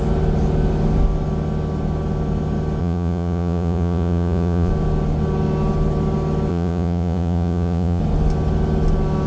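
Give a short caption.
The engine of a land-clearing machine running steadily: an even drone at constant pitch that swells a little in level now and then.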